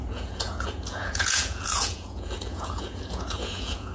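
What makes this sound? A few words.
eating papad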